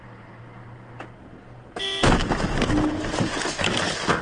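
A vehicle's engine drones steadily, then about two seconds in a short horn blast is cut off by a loud crash, with clattering impacts for about two seconds as the dashcam vehicle collides.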